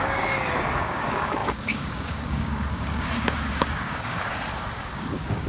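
BMX bikes rolling along a concrete path: a steady rumble of tyres and wind on the microphone, with a few sharp clicks and knocks that grow busier near the end.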